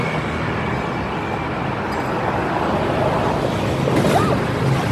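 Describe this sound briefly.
Roadside traffic: a steady hum of passing vehicles.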